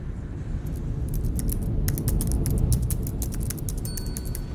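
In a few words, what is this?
vehicle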